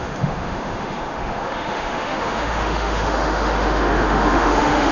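A car approaching on the road, its engine and tyre noise growing steadily louder and peaking about four to five seconds in.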